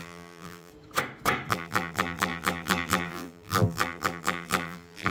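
Kitchen knife slicing onion on a wooden chopping board: quick, regular knife strokes against the board at about four a second, starting about a second in, with one heavier, deeper knock near the middle.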